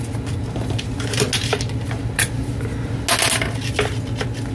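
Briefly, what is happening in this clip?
Small clicks, taps and paper rustles from craft tools and paper being handled on a work table.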